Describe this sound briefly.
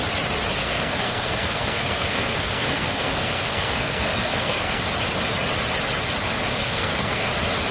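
Steady, loud rushing hiss of a high-pressure water jet blasting out of a pipe outlet into a wide spray.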